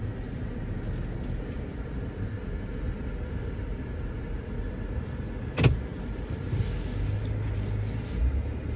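Car being driven, heard from inside the cabin: a steady low engine and road rumble. One sharp knock about five and a half seconds in.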